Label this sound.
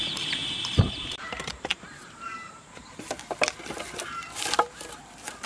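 firewood sticks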